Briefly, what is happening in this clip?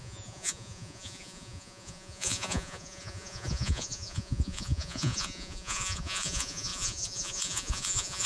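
Lighter igniters being clicked over and over without catching, worn-out lighters that won't light.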